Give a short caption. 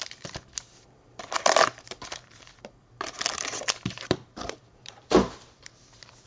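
Trading card packs being pulled from an opened box and torn open by hand: irregular crinkling and tearing of foil pack wrappers, with a few sharp knocks as the box and packs are handled.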